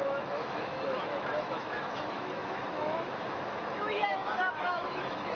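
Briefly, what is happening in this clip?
CP 2000 series electric multiple unit running, heard through an open carriage window as a steady rush of wind and track noise that holds at one level, with voices over it.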